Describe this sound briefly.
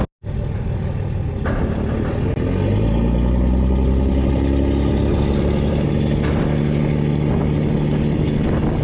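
Gooseneck trailer being towed on a paved road: steady tire, road and wind noise.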